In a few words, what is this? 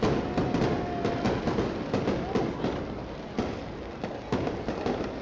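fireworks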